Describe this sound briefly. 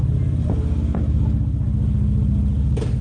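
Aerial firework shells bursting: a heavy low rumble with repeated sharp bangs that briefly choke the phone's microphone several times, and crowd voices under it.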